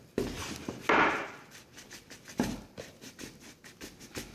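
Black cardboard presentation box being handled and turned over on a wooden table: card rubbing and scraping, with a few soft knocks, the loudest about a second in.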